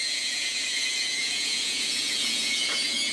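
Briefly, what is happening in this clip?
Bombardier AGC regional multiple unit moving slowly along a station platform, its wheels and brakes giving a high-pitched squeal made of several ringing tones over a low rumble.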